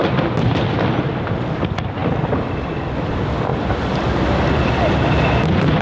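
Aerial firework shells bursting in sharp bangs, several in the first two seconds and three in quick succession near the end.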